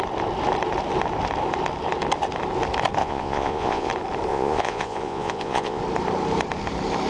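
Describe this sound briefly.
Road bike rolling fast on rough, cracked asphalt, heard from a handlebar-mounted camera: a steady tyre and road rumble with wind, shot through with frequent rattles and clicks from bumps in the surface.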